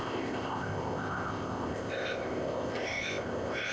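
A crow cawing three times in the second half, short harsh calls about a second apart, over faint distant voices.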